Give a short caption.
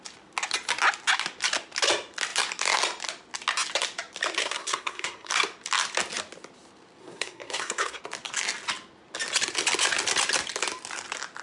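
A long latex twisting balloon being inflated and worked by hand.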